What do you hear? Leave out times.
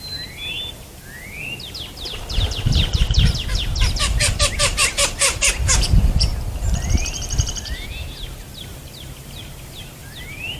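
Outdoor animal calls: repeated short rising calls and high quick trills.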